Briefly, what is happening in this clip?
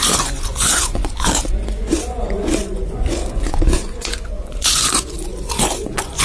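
Someone biting into and chewing a crispy fried potato stick.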